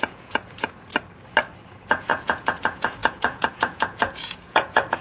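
Chef's knife chopping on a wooden cutting board: a few separate knocks at first, then, about two seconds in, a quick even run of chops at about five a second, ending with a few more knocks.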